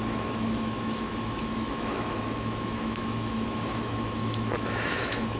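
Steady mechanical hum with a low drone and a few high tones. A single sharp click comes about two and a half seconds in, and a short rustle about four and a half seconds in.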